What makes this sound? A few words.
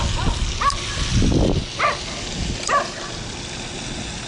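dog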